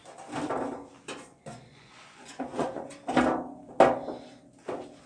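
Metal clanks and knocks from parts being handled and fitted on a Craftsman contractor table saw's cast-iron table during reassembly. There are about six knocks, several of them followed by a short metallic ring.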